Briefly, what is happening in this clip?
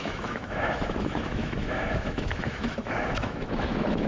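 Full-suspension mountain bike (Fezzari La Sal Peak) riding over rough, wet slickrock: tyre noise on rock with frequent rattles and knocks from the bike over ledges and stones.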